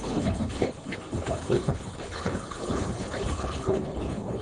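Earthquake simulator running a simulated 1906 San Francisco earthquake: a continuous deep rumble with rattling and knocking throughout.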